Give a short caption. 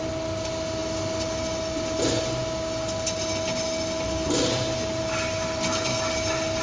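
An 8-tube evaporator tube bending machine running.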